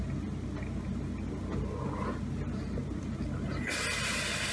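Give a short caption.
Vaping on a Wotofo Lush rebuildable dripping atomizer with dual Clapton coils fired at 90 watts and the airflow wide open.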